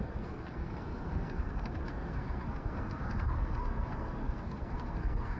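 Wind buffeting the microphone in a steady low rumble, over faint, irregular ticking from a baitcasting reel being cranked in a retrieve.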